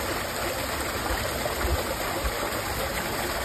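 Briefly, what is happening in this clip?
Spring water running along a shallow stone rill. It grows steadily louder.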